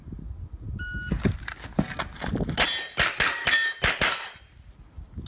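A shot-timer beep about half a second in, then a fast string of about a dozen pistol shots over some three seconds, with steel targets ringing on the hits.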